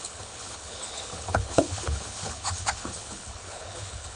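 Boots knocking on the rungs of a wooden hunting high-seat ladder as someone climbs down: a handful of short knocks and dull thumps, most between about one and a half and three seconds in.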